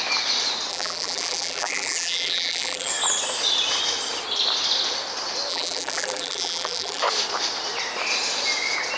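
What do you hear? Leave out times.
Woodland birdsong: several songbirds singing and calling over one another in quick chirps and trills, with a few sharp clicks.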